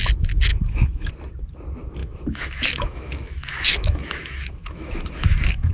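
Irregular knocks, clicks and scrapes of handling noise on a fishing boat, over a steady low rumble.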